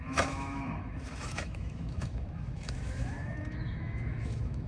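Garden hoe chopping into soil: a few sharp strikes about a second apart, the first and loudest with a short pitched ring after it. A faint drawn-out tone comes in the second half.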